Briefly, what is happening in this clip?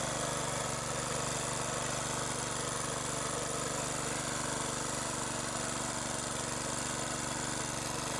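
Century power weeder's small air-cooled engine running steadily under load as its rotary tines till the soil.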